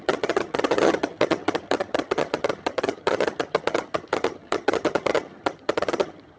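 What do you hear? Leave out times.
Consumer (F2) fireworks firing in a dense barrage.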